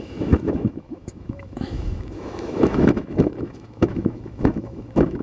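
Several sharp knocks and thumps over low rustling, handling noise.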